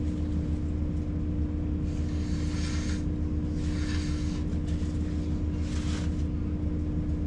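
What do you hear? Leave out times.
Steady low engine hum with a held tone, heard from inside a standing diesel train.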